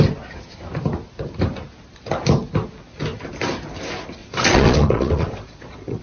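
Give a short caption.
Umbrella being handled and forced: scattered clicks, knocks and rustles from its frame and canopy.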